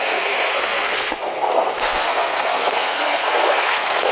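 Stream water rushing steadily, with a few sharp knocks and splashes close by.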